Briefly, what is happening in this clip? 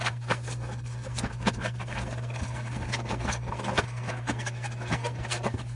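Gloved hands working on a microwave's door panel and ceramic fiber insulation.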